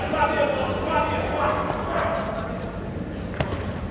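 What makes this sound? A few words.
voices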